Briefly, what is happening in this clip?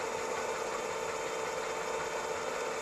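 Bridgeport milling machine running at 325 RPM with a 3-flute end mill cutting a keyway into a 1045 steel shaft, a steady machining noise.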